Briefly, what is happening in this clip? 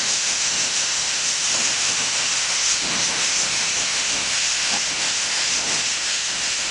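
Hand sanding of a ready-mixed plaster skim repair on a wall with a sanding sponge.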